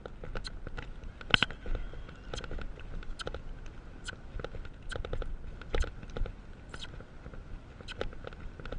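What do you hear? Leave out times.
Irregular clicking and creaking of a walking horse's saddle, bridle and bit, close to the microphone.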